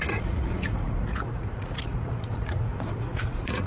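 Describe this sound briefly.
Cooking utensils at a street toast stall making irregular sharp clicks and taps, over a steady low hum.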